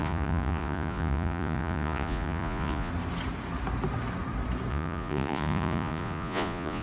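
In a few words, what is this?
glove box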